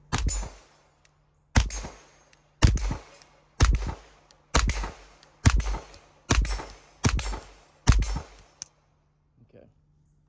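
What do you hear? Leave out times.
Standard Manufacturing Jackhammer .22 LR direct-blowback semi-automatic pistol firing ten single shots of CCI Mini Mag ammunition.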